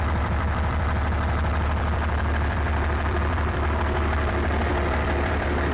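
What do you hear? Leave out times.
Caterpillar 3412 turbocharged V12 diesel engine on a generator set running steadily and loudly, heard close up.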